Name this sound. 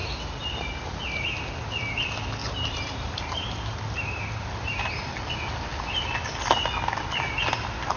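bird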